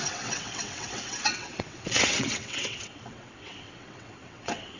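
A few faint clinks and scrapes of a wire whisk against a stainless steel pot as flour is stirred into melted butter to make a roux.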